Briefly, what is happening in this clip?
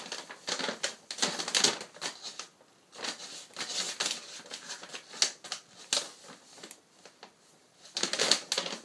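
Kitten scratching and scrabbling inside a pack of photocopy paper: irregular bursts of quick scratchy clicks and rustling, with short pauses between.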